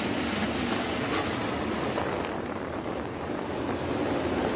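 Engines of a pack of dirt-track modified race cars running on the oval: a loud, dense, continuous engine noise that holds a steady level.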